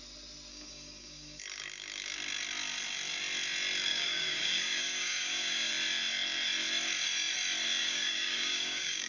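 Bench grinder motor running steadily. About one and a half seconds in, a steel chisel is pressed to the spinning stone wheel, giving a loud hissing grind. The grind stops abruptly near the end as the chisel comes off, leaving the motor running free.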